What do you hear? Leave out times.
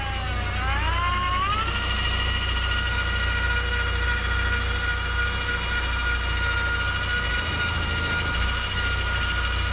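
Electric fishing reel motor winding in line.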